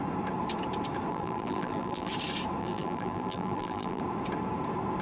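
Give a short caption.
Steady vehicle cabin hum from a running engine, with scattered knocks and rattles throughout.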